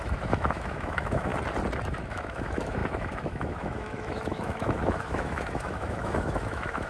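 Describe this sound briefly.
Electric fat bike riding along a gravel road: the wide tyres crunch over the gravel with frequent small rattles and knocks, and wind buffets the microphone.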